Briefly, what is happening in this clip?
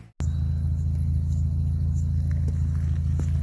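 Low engine drone of a Volkswagen Kombi van heard from inside while driving, with road and wind hiss.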